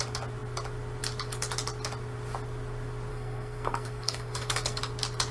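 Computer keyboard typing in short irregular runs of keystrokes, faint, over a low steady hum.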